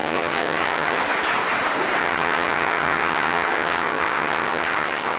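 A live audience applauding steadily, dying away near the end.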